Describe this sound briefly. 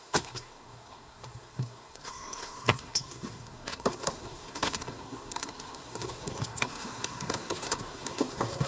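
Bafang BBSHD mid-drive e-bike on a gravel road: at low speed, scattered clicks and rattles from the bike.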